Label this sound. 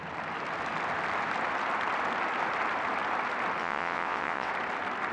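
crowd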